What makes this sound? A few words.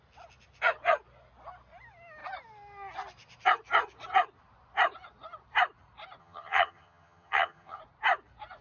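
dog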